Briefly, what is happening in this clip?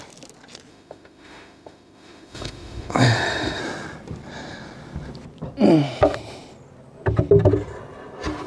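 Handling sounds of a large laminated bowsprit being carried and set onto a sailboat's bow: scattered knocks, bumps and scrapes with short quiet gaps between them.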